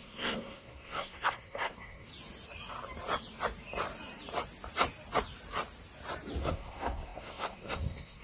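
Crickets chirping faintly and steadily, with scattered light clicks and taps throughout.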